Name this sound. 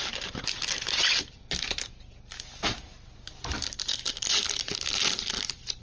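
card pack wrapper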